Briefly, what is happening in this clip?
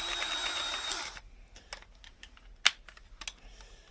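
Cordless drill forcing a 5/8-inch bit through the rubber bushing of a snowmobile shock absorber.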